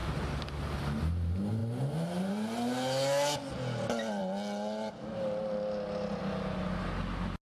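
BMW M Roadster's S50B32 3.2-litre straight-six pulling away from low revs: the engine note climbs steadily in pitch, drops at an upshift about three and a half seconds in, rises again and settles after a second shift. The sound cuts off abruptly near the end.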